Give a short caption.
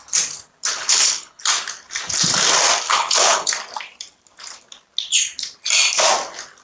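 Clear plastic bag of dried banana chips crinkling and rustling in irregular bursts as hands open it and reach in, the chips rattling inside.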